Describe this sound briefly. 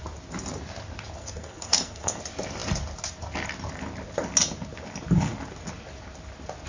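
Hungarian vizsla puppies eating dry kibble from a stainless-steel bowl.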